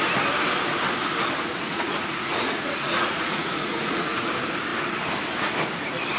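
Several electric radio-controlled 2WD short course trucks racing on a dirt track: motor whines rising and falling over a steady hiss of tyres on dirt, with a few short sharp knocks.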